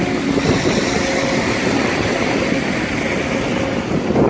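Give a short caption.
Wind buffeting the microphone over small waves washing on the sand, with a low steady hum from the passing NYK Venus, a 338 m container ship.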